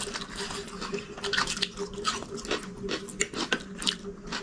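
Close-miked eating of instant ramen noodles: slurping and wet chewing, with many short lip and tongue smacks throughout.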